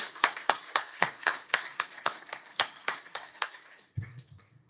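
A small audience applauding: a few people clapping at a steady pace, about four claps a second, thinning out and dying away about four seconds in.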